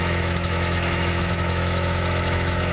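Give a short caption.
Honda RC51's 90-degree V-twin engine running steadily at cruising speed.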